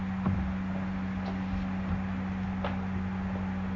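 Steady electrical hum with a low hiss under it, broken by a few faint clicks.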